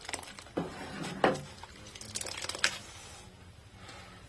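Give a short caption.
Irregular handling sounds: about eight scattered knocks and clicks mixed with rustling and crinkling.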